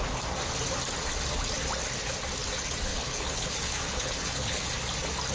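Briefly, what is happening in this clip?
Pond water trickling steadily.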